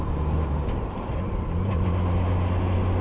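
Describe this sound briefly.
Honda Gold Wing GL1800 trike's flat-six engine running at road speed under steady wind and road rush.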